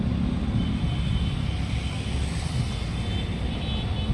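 Steady low rumble of engine noise passing by, with a hiss that swells and then fades around the middle.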